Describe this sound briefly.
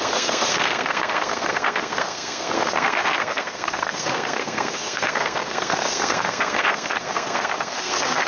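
McDonnell Douglas DC-10 trijet taxiing.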